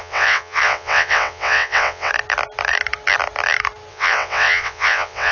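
Clicks of a Bertholdia trigona tiger moth's tymbal organ, slowed down 30 times: a rapid train of rasping bursts, about three or four a second, each sweeping in pitch, with a short pause about three and a half seconds in. Each burst is made as the tymbal buckles in or springs back out. It plays over a faint steady hum.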